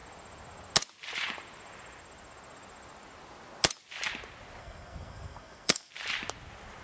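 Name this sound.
rifle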